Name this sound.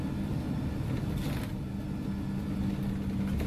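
bus engine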